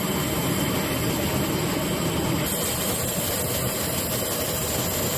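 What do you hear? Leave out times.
A CO2 laser cutting machine running while cutting gold mirror acrylic: a steady mechanical rush with a constant hum under it. The noise changes character abruptly a few times.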